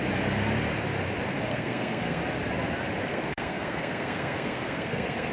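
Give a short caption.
Steady rushing noise of flowing canal water.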